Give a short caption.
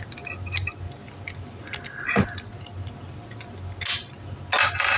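Small screwdriver and plastic parts of a toy train clicking and scraping as it is taken apart: scattered sharp clicks and short scratchy scrapes in several clusters, with quieter gaps between.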